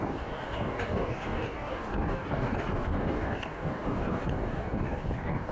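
Wind buffeting an action camera's microphone during a bicycle ride, with irregular knocks and rattles from the moving bike; a sharp knock right at the end is the loudest.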